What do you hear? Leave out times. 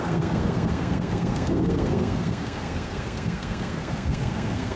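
Thunderstorm: faint steady rain.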